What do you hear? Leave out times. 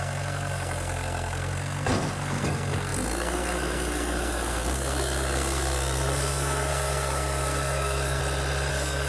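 Caterpillar 236B skid steer loader's diesel engine running as the machine works, its note shifting up and down in steps several times.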